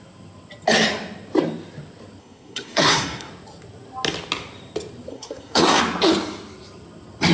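A man coughing in a run of sharp, separate fits, about seven bursts over several seconds, the loudest about a half, two and a half and five and a half seconds in.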